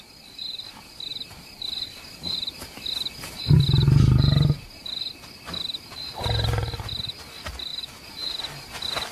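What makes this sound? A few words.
lion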